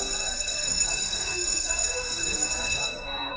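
A school bell ringing loudly for about three seconds, then fading out, over a room of voices chattering.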